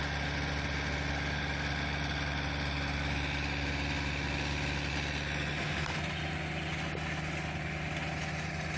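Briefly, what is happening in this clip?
Farm tractor engine running steadily at constant speed while working in a flooded rice paddy.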